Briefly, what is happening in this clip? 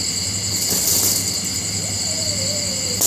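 Steady night-time chorus of crickets chirring, over a low hum. A few faint short falling whines come and go.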